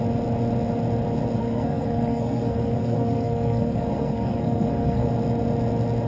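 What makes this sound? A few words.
van engine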